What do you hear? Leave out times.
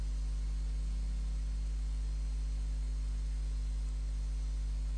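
A loud, steady low hum with several steady higher tones over it, unchanging throughout: background hum picked up by the microphone.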